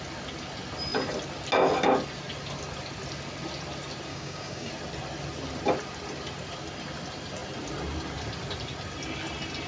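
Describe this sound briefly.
Battered chicken pakoras deep-frying in a pan of hot oil: a steady bubbling sizzle, broken by several brief sharp knocks.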